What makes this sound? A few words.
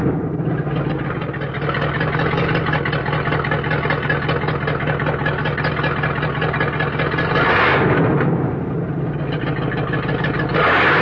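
car engine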